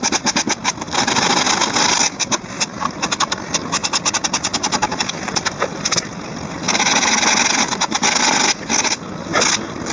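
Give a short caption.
Sanding block rubbed in quick back-and-forth strokes over rigid pink foam board, shaping a rebuilt foam nose: a fast, continuous rasping scratch.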